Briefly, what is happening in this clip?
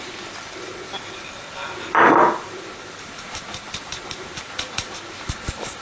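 A fine-mesh metal sieve clinking against a glass mixing bowl a few times.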